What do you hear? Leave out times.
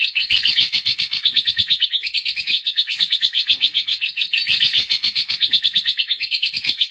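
Lovebird 'ngekek'.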